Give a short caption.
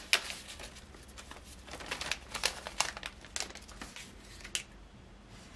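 Clear plastic shrink-wrap being peeled and pulled off an iPhone 12 Pro Max box, crinkling and crackling in quick irregular bursts, with light clicks and taps as the box is handled.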